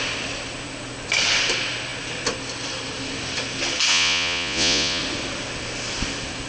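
A small child's hands knocking and clacking on a vending machine's front and coin-return flap, about five sharp knocks each with a short rattle, over the steady hum of the machines.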